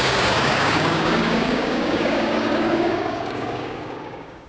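Propeller aircraft engines running with a steady low drone, loud at first and fading away over the last couple of seconds.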